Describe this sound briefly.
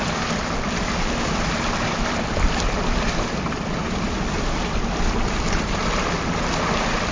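Ships' diesel engines humming steadily: the departing container ship and its escorting tugboats.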